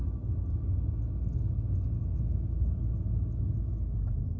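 Car driving along a city road, heard from inside the cabin: a steady low rumble of engine and road noise.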